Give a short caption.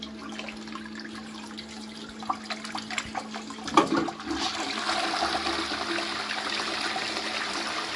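Qualitas Versailles close-coupled toilet with a Fluidmaster Pro dual-flush siphon being flushed by its lever.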